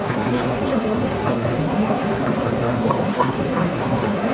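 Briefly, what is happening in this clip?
Steady bubbling and trickling of aquarium water with a low electrical hum from the tank filters and pumps.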